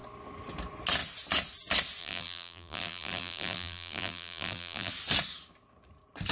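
Pneumatic framing nailer firing a fast string of nails into a plywood subfloor, about three shots a second, each with a sharp bang and a hiss of air. It pauses, then fires one more shot near the end.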